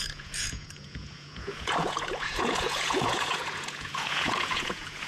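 A hooked walleye thrashing at the surface beside the boat, water splashing in irregular bursts that get busier from about one and a half seconds in.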